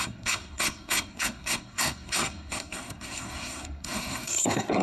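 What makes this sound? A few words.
ratchet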